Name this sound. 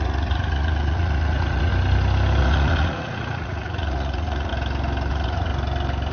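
tractor engine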